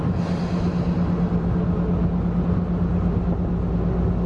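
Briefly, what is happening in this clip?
Tobu local electric train standing at a station, a steady low electrical hum heard from the cab over background noise.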